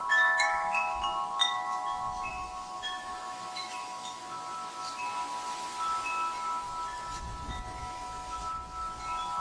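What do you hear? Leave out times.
Wind chimes ringing: metal chimes struck at random, their clear tones ringing on and overlapping.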